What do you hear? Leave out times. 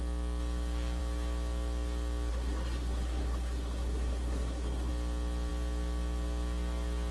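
Steady electrical mains hum in the audio feed: a low hum with a ladder of higher steady tones above it and a faint hiss, unchanging throughout.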